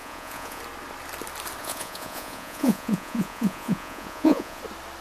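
A woman's voice making a quick run of five short, low sounds, each dropping in pitch, about four a second, then one more a moment later. Faint mouth clicks at the start and a sharp click just before the end.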